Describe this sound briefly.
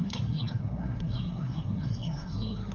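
Small birds chirping and twittering faintly and repeatedly over a low steady rumble.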